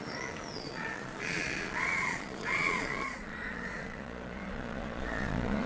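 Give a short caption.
Several birds calling and chirping over one another.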